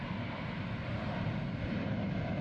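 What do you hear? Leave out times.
A Boeing 747-400's four Pratt & Whitney PW4056 turbofans at takeoff thrust during the takeoff roll: a loud, steady, deep jet rumble.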